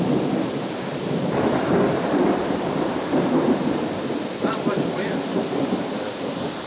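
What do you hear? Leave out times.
Close thunder.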